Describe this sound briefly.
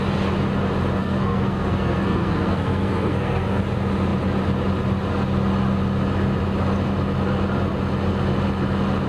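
Steady low drone of vehicle engines, unchanging throughout, with a constant hiss above it.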